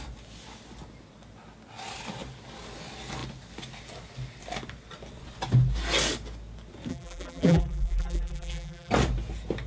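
Cardboard shipping case being opened and handled: rustling and scraping of cardboard and packing tape, with several sharp knocks as the sealed boxes inside are moved. The loudest knock comes about seven seconds in, with two more in the last few seconds.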